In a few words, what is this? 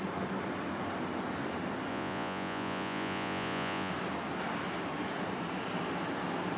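insects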